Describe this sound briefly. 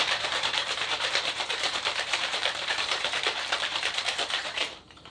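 Ice rattling fast and hard inside a metal cocktail shaking tin during a hard shake.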